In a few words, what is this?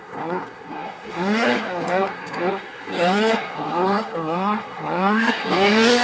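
snowmobile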